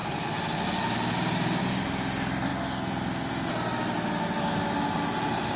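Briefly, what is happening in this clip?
John Deere 5050 tractor's three-cylinder diesel engine running under load as it hauls a trolley heaped with sugarcane, growing steadily louder as it draws nearer.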